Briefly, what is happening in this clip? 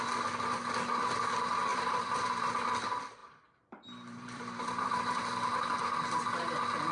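Countertop blender running on a load of ice and milk, a steady whir.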